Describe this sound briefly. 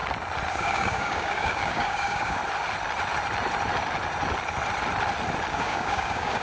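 Electric mountainboard motors whining over a steady rumble of wheels and wind.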